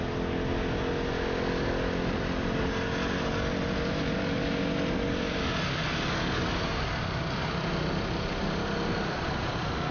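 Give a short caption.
KTM Duke 200 single-cylinder motorcycle engine running on the road, its pitch rising and falling with the throttle and changes of speed, under steady wind and road rush.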